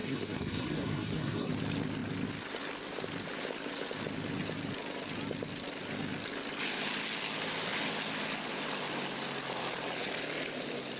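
Piston engine of a propeller aircraft running; its strong low drone drops away about two and a half seconds in, and later its pitch falls slowly.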